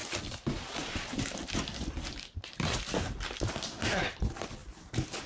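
Cardboard shipping box being handled and opened: irregular knocks, scrapes and rustles of cardboard.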